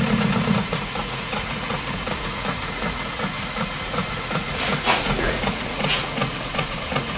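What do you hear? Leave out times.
Small electric motor spinning a rotor in a water-filled tank at about 535 RPM: a steady motor hum under the hiss and churn of swirling, spraying water.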